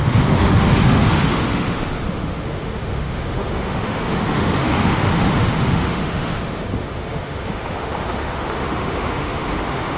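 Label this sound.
ambient noise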